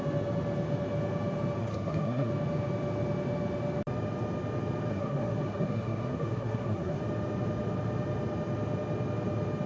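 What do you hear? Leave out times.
Steady drone of jet engines and rushing air in flight, heard from aboard an aircraft, with a steady whine on top.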